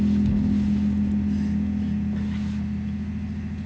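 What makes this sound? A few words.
bass guitar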